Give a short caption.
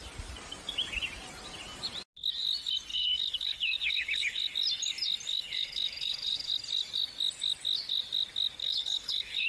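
Birds chirping and insects trilling, with several abrupt breaks. After the first break comes a fast, pulsing high trill.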